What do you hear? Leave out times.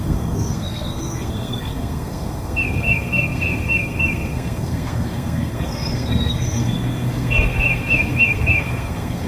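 Songbirds singing over the steady low rush of a mountain stream.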